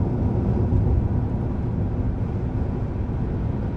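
In-cabin sound of a turbocharged Ford Barra straight-six car cruising at about 100 km/h: a steady low hum and rumble of engine and road. Its 4-inch exhaust has the VAREX muffler valve closed, so there is no exhaust drone, just the quiet cruise.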